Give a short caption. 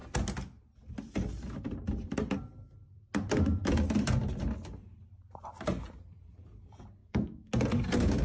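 Clunks, knocks and sliding rattles from a pull-out kitchen trash can being handled.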